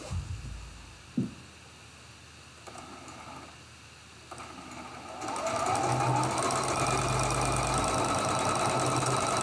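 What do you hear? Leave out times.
Electric sewing machine stitching a quilt seam.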